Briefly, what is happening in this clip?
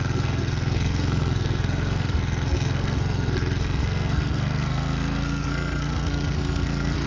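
Makita G3500R generator's four-stroke engine running loud and uneven.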